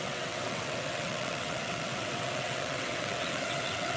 Between some old abandoned salt marshes, a mosquitoes cloud. More exactly, it's a gnat cloud, carried away by the wind.
Les Portes-en-Ré, France, 21 May 2018